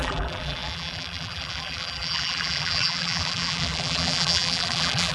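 Twin-engine jet airliner's engines on the runway: a steady rushing noise with a faint high whine.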